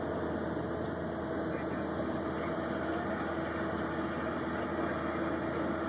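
Snowcat grooming machine's diesel engine running steadily while working, a continuous drone with a held tone over it.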